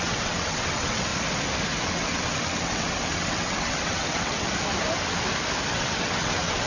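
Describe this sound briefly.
Water from a small rock cascade fountain spilling over stone tiers into pools, a loud, steady rush of falling water.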